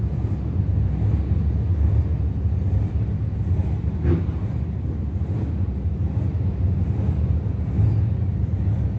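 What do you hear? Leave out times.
Monster truck's supercharged V8 engine idling steadily at close range.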